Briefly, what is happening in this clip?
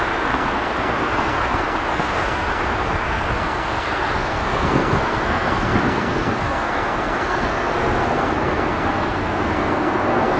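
Boeing 777-200 airliner on final approach, its twin jet engines giving a steady rumble, heard outdoors with no clear rise or change.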